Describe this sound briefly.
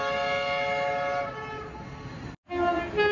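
Electric passenger train horns.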